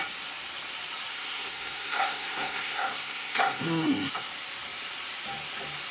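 Peas and carrots with fresh garlic frying in a skillet with a steady sizzle, stirred with a spatula that scrapes against the pan a few times.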